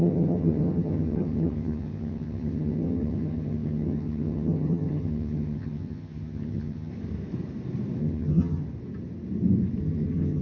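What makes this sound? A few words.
thunder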